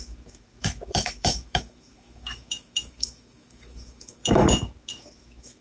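A metal tablespoon clinking and scraping against a bowl while biscuit dough is scooped: a quick run of clinks about a second in, a few light ringing pings, then a louder clatter past the four-second mark.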